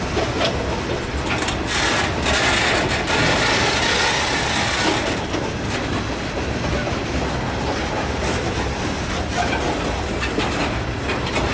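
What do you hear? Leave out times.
Herzog ballast cars of a freight train rolling past close by: a steady rumble of steel wheels on rail with clickety-clack over the joints.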